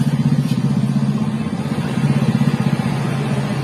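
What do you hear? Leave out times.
An engine idling steadily, a low, rapidly pulsing hum.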